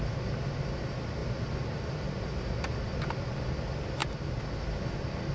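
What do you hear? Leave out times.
Steady low background hum and rumble.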